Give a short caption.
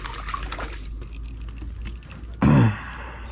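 Splashing and sloshing water from a hooked crappie thrashing at the surface beside the boat, mixed with rod and reel handling noises.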